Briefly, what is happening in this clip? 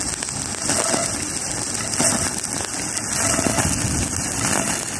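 Stick welding arc on thin steel square tubing, a steady crackle as the electrode burns.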